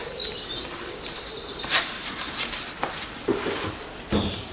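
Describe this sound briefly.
Scattered small clicks, knocks and rustles of a painter handling a rag, brushes and paint on a cluttered studio table.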